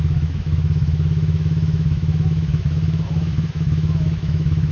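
Honda 50 mini dirt bike's small single-cylinder four-stroke engine idling steadily.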